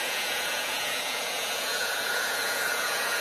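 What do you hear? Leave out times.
Handheld hair dryer running steadily, blowing wet fluid acrylic paint across a canvas in a Dutch pour.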